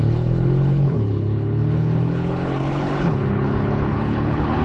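Mercedes-AMG G63's 5.5-litre twin-turbo V8 with a Brabus exhaust, accelerating hard away. The pitch rises steadily and drops twice on upshifts, about a second in and about three seconds in.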